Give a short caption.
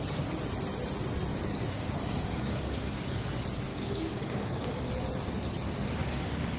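Hot oil in a wok sizzling and bubbling steadily as marinated chicken pieces are dropped in to deep-fry.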